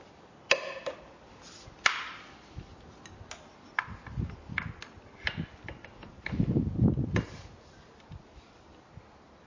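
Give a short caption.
Wrench and socket clinking and knocking on metal in a car's engine bay, as the 17 mm nuts of an engine mount are worked loose: irregular sharp clanks, some ringing briefly.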